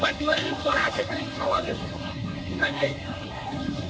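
Crowd chatter: several voices talking at once, over a low steady rumble.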